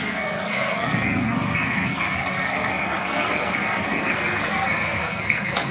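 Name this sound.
jeep engine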